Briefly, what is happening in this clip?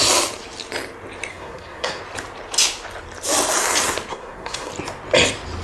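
Spicy black bean instant noodles being slurped and chewed.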